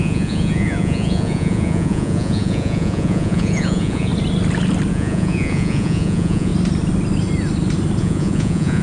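Wild birds chirping and whistling many times, short calls, some sliding down in pitch, over a steady low rumble that is the loudest sound throughout.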